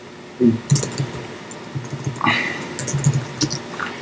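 Computer keyboard typing: faint, irregular key clicks as a word is typed.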